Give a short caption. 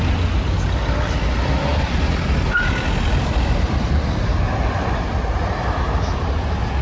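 City road traffic at an intersection: a steady low rumble of cars.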